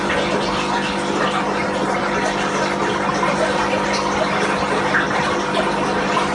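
Aquarium water circulating: a steady trickling, bubbling rush from the tank's filtration, with a steady hum beneath.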